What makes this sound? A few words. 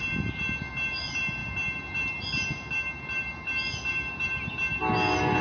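train horn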